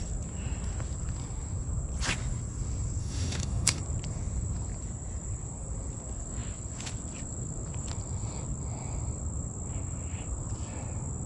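Steady high-pitched insect drone over a low rumble, with a handful of sharp clicks a few seconds apart as the spinning rod and reel are handled.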